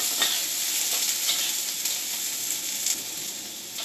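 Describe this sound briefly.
Oil sizzling steadily in a wok during stir-frying, with a wok spatula scraping and clicking against the pan many times.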